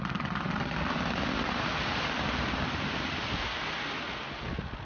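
A dense barrage of fireworks fired from the sides of a skyscraper: a continuous rumble of rapid pops and crackles that eases off near the end.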